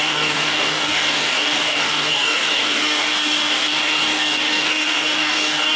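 Personal bullet-style blender running steadily as it blends pomegranate seeds, ginger, lemon and water into juice, its motor noise carrying a constant high whine.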